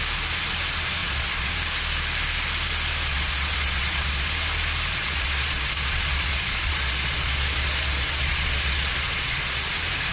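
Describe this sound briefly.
Pork-stuffed squid shallow-frying in hot oil in a pan: a steady, dense sizzle of bubbling oil as the pieces cook toward golden.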